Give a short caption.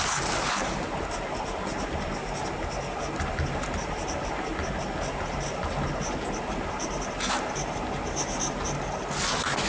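Pen writing on notebook paper, a soft steady scratching.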